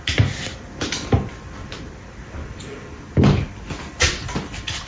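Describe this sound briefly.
Irregular knocks and thumps as a barefoot person steps onto a mini stepper and its pedals take her weight, about five of them.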